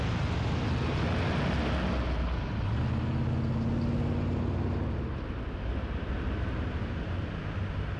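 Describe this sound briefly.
Loaded diesel logging trucks running on the road, a deep engine note that rises and falls in pitch as they pull away and pass, with tyre and traffic noise.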